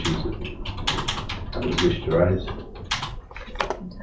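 Typing on a computer keyboard: a quick run of key clicks, with low murmured voices underneath.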